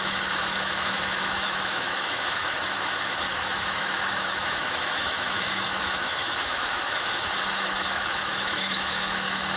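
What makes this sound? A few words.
reciprocating saw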